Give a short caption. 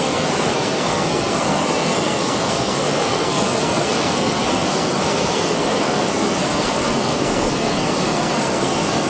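Mountain stream rushing over a rocky cascade: a steady, loud rush of white water.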